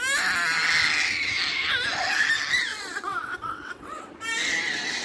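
A baby squealing in a high pitch during a tussle with its twin: one long squeal of about three seconds, then a shorter one about four and a half seconds in.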